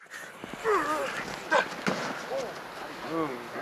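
Football players shouting short calls, with two sharp knocks close together about two seconds in.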